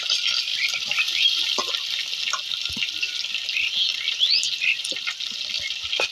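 Sliced onions sizzling in hot oil in a clay pot, a steady frying hiss with small scattered crackles.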